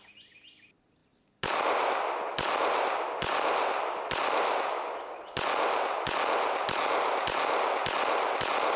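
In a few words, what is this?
pistol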